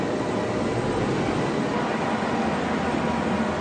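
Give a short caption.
Steady drone of aircraft engines heard inside a cargo cabin: an unbroken even noise with a few faint steady tones over it.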